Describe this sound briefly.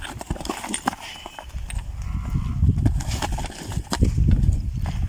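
Two desi bulls fighting on dry dirt: hooves stamping and scraping and heavy thumps as they shove head to head.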